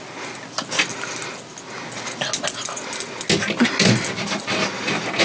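Small dog chasing a laser-pointer dot up a wall: scattered short snaps and scuffs from its jaws and paws, the loudest just after the start and a cluster about three and a half seconds in.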